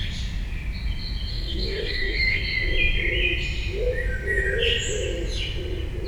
Berlin Bürknerstr., backyard window - early birds
(Sony PCM D50, Primo EM172)